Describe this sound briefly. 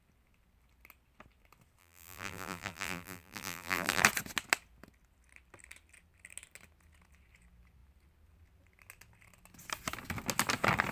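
Crinkling of a plastic dry-cat-food bag being handled and shaken, in three bursts.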